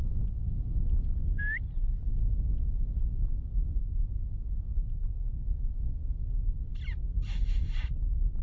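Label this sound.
rifle shot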